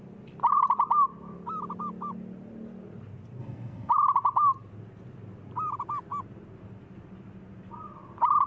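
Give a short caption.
Zebra dove (perkutut) cooing.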